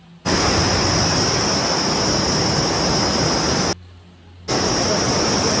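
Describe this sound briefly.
Steady rushing noise of a fast floodwater torrent.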